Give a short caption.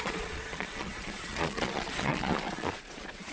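Mountain bike descending a rocky, leaf-strewn trail, heard from a handlebar-mounted action camera: wind buffets the microphone while the tyres run over stones and dry leaves and the bike rattles over the bumps.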